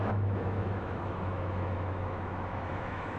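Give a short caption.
Interstate highway traffic: vehicles approach and pass one after another, each a swelling and fading rush of tyre noise, starting with a semi truck.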